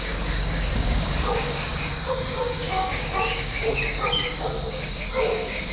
種瓜路6號, Puli Township - Early morning
Bird calls, Frogs sound, Early morning, Dogs barking